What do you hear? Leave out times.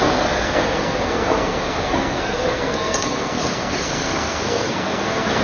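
Bombardier R62A subway train on the 6 line rolling into the station and slowing, a steady rumble of wheels on the rails.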